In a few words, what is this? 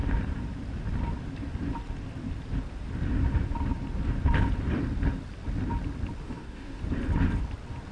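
wind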